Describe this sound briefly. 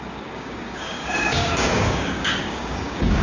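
A metal cake tin is set on a Bosch wall oven's wire rack with a sharp clatter.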